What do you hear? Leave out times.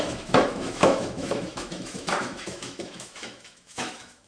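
Footsteps going down a staircase, a string of irregular thuds.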